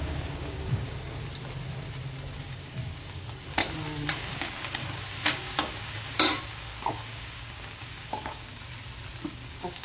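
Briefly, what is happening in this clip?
Tomatoes, garlic, ginger and onion sizzling in a metal wok over a gas flame, with a metal spatula scraping and clinking against the pan as it stirs at irregular moments. The tomatoes are being cooked down until fully soft.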